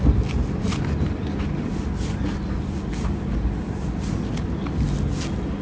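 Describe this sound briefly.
Hands squeezing and rubbing a homemade dish-sponge squishy.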